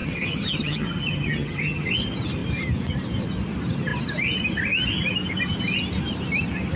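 Birds chirping in quick, varied phrases, in a busy spell at the start and another about four and a half seconds in, over a low steady background noise.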